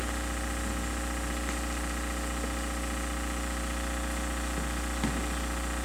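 Steady low mechanical hum of a large gymnasium's room tone, with a couple of faint knocks near the end.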